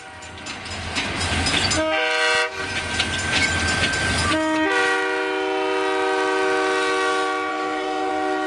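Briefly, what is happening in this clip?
Diesel freight train with an EMD FP9A in the lead passing at low speed, its engines rumbling.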